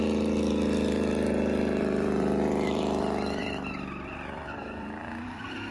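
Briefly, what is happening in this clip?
Car engine revving hard and held at high revs with tyres squealing, as in a burnout.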